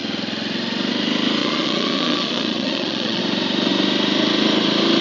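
Bajaj Avenger 160 Street motorcycle's single-cylinder engine running with a steady beat, gradually getting louder as the bike moves off from a stop.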